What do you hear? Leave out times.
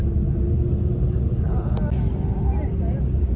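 Car cabin road and engine noise while driving: a steady low rumble heard from inside the moving car.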